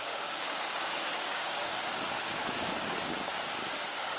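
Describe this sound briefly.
A 4x4 off-road vehicle's engine running as it drives through a shallow stream.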